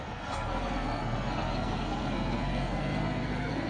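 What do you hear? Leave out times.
Heavy goods lorries, among them Volvo, Scania and DAF tractor units pulling tankers, driving slowly past one after another, their diesel engines running under light load and swelling as each comes nearest. A few short air-brake hisses break in.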